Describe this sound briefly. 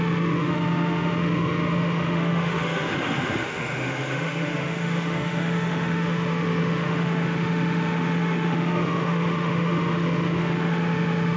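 Small single-cylinder petrol engine running a six-blade grass chopper steadily with no grass being fed.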